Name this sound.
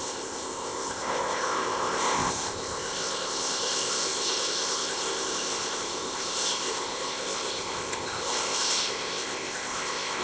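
jet engine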